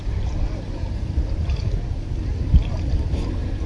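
Wooden boat being poled along calm water: a steady low rumble of water and wind, with one soft thump about three seconds in.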